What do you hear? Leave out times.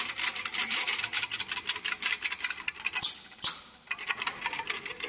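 CNC channel letter bending machine running.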